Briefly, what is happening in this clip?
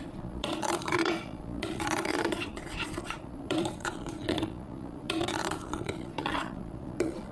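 Metal spoon stirring a creamy mixture in a glass bowl, scraping and clinking against the glass in repeated strokes.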